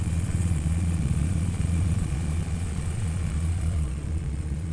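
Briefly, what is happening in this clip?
Motorcycle engines running steadily at low parade speed, a continuous low rumble from the touring bike carrying the camera and the bikes around it, with wind rushing over the microphone.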